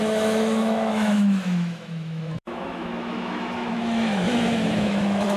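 Hillclimb racing car engines at high revs as cars drive up the hill. The pitch steps down at gear changes, and an abrupt break about two and a half seconds in is followed by another car coming up, again changing gear.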